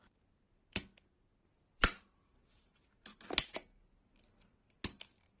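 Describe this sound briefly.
Hand-held spring-loaded desoldering pump (solder sucker) with an aluminium body and plastic top, its plunger being cocked and released.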